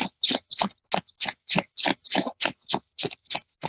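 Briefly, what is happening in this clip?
Sleeved trading cards being shuffled by hand.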